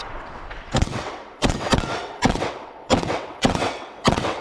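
A timed string of about eight gunshots fired at a steady pace, roughly one every half second, the first about a second in. It is a shooter engaging steel plates in a Steel Challenge stage after the shot timer's start beep.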